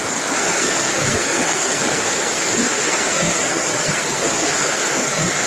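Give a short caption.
River rapids: water rushing steadily over rocks in a continuous even rush.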